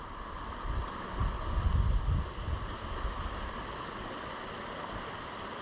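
Steady rush of a monsoon stream and waterfall, with a low rumble on the microphone about one and a half seconds in.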